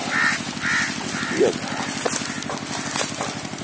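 Crow cawing: four short caws in the first two seconds, over a steady low, pulsing drone, with a few sharp clicks later on.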